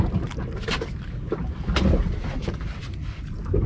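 Wind rumbling on the microphone, with scattered knocks and clicks.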